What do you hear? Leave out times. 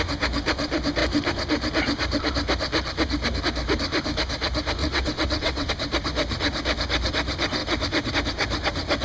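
Small pocket-knife saw blade sawing into a peeled piece of green branch wood in fast, even back-and-forth strokes.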